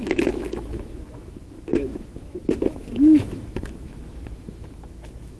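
Tackle being handled over an open plastic tackle box: two sharp plastic clicks about three-quarters of a second apart, with faint rustling and a brief voice sound after the second click.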